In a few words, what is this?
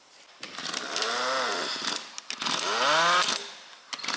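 air wrench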